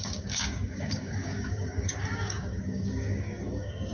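A hand mixing a wet chilli-powder and salt paste in a stainless steel plate: a few light clicks and scrapes against the metal in the first two and a half seconds, then quieter.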